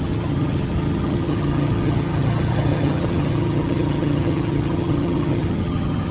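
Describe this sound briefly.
Kitfox light aircraft's piston engine and propeller running at low power on the ground, heard from inside the cockpit.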